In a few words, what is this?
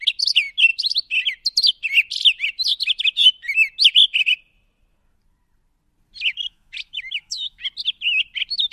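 birds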